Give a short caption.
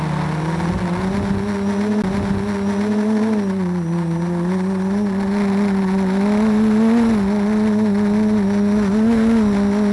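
Armattan Rev2 quadcopter's brushless motors and propellers whining, heard through the onboard camera.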